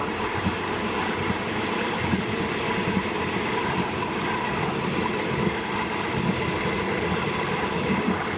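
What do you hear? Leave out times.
A State Railway of Thailand train running steadily along the track: a continuous rumble of wheels on rail with a steady hum and light, frequent clicks from the rail joints.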